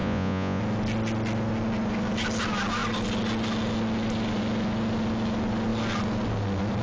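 Car engine and road noise heard from inside the cabin while driving at steady speed, with a steady engine hum whose pitch shifts about six seconds in.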